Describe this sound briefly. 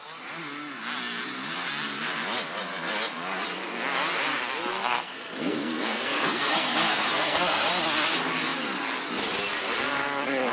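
250 cc two-stroke motocross bikes revving hard, the engine note constantly rising and falling as the riders work the throttle through the track.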